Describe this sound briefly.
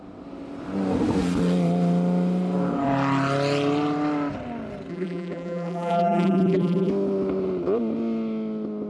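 Sports cars and sport motorcycles passing at speed one after another, about half a dozen times. Each engine revs up and down through the corners, and its pitch drops sharply as it goes by.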